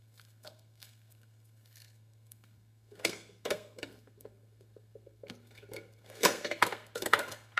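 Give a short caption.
Hands handling plastic slime packaging.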